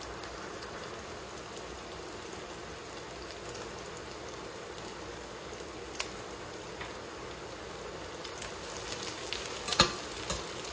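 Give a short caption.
Onion, garlic and green chili frying in a steel pan, a steady sizzle.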